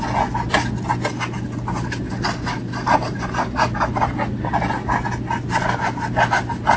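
Paintbrush dabbing and scrubbing on a canvas: a faint, quick, irregular run of bristle taps and scratches.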